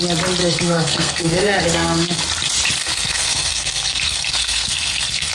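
An egg frying in oil on a black tawa, sizzling steadily while a steel spoon scrapes and bastes around it, with one sharp tap about two and a half seconds in.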